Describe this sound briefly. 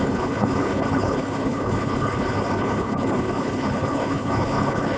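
Honda CB500X 471 cc parallel-twin engine running steadily at cruising speed under wind and road noise.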